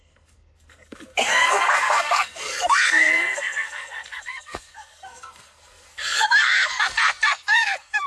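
Loud, high-pitched laughter in two long bursts, the second breaking into quick, rhythmic ha-ha-ha pulses.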